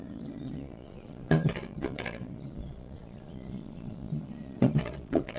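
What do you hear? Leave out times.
Wiegand alpine coaster sled running down its steel tube track, heard from on board.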